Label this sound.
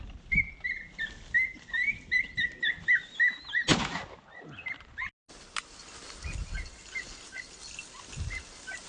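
hunting dog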